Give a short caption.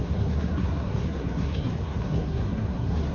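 Raindrops dripping into a basement: scattered, irregular small drips over a steady low background rumble.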